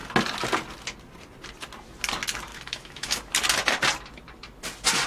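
Rustling and crinkling of a plastic takeout bag as food is pulled out, then a paper food box being handled and its lid opened, in a run of short, irregular rustles.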